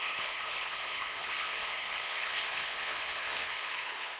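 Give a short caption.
Electric wood router running at high speed as it is fed along a wooden board, a steady high whine with a hiss.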